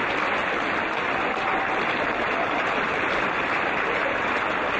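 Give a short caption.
Concert-hall audience applauding steadily, a dense even clapping.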